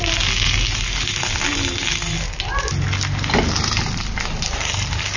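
Banana-leaf-wrapped mackerel parcel sizzling in coconut oil on a hot cast-iron tawa, with a steady frying hiss and scattered small pops and crackles.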